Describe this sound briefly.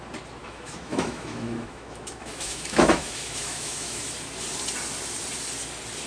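Household kitchen sounds at a counter.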